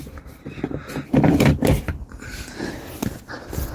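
Several quick knocks and clicks of hard plastic and metal hardware, from a tri-fold tonneau cover's latch being handled, about one and a half to two seconds in, followed by a single lighter click a little after three seconds.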